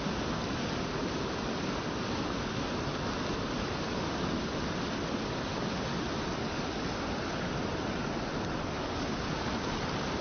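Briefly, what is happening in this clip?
Whitewater rapids of the South Platte River rushing among boulders, a steady dense rush of water.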